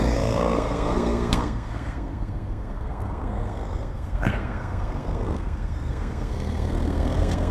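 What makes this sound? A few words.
motorcycle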